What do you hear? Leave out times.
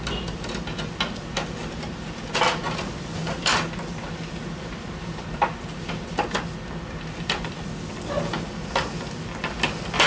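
Irregular light clicks and knocks as cord is pulled tight and tied around the wooden ribs of a lamp mold.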